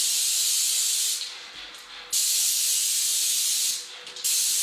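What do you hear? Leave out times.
Paint spray gun spraying skirting board.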